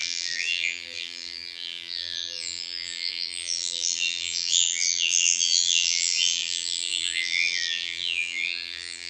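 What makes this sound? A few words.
birds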